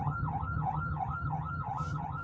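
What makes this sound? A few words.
ambulance siren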